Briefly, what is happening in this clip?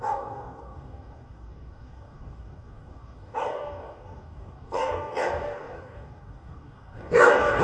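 A dog barking: seven short barks, mostly in pairs, with the last two the loudest.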